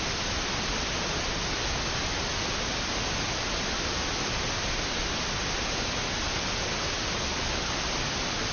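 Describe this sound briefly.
Steady, even hiss of static with no other sound, strongest in the upper frequencies.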